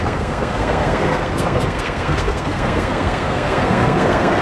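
Wind buffeting the microphone over the wash of bay water against a rocky shore, with a few faint light ticks between one and a half and three seconds in.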